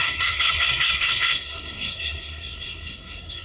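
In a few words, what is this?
bird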